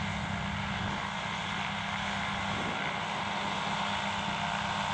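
Hurricane ultralight's small pusher engine and propeller running steadily while the aircraft taxis on grass, growing slightly louder as it comes closer.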